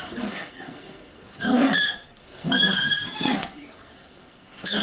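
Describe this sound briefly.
Papillon dog growling playfully in short bursts while biting a rubber toy, with high-pitched squeaks mixed in.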